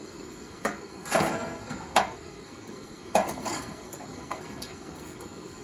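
Metal clanks and knocks from working at the center bolt of a truck's skid plate: four sharp strikes about a second apart, the second a little drawn out, with a few fainter taps between.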